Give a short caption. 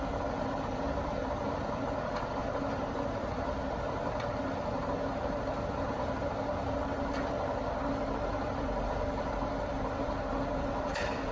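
Bridgeport Romi Tormax engine lathe running steadily, its headstock gearing humming while the lead screw drives the carriage along the bed towards the chuck.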